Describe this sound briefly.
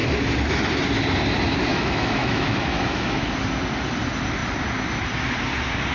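Electric tram, a CAF Urbos low-floor unit, passing close by.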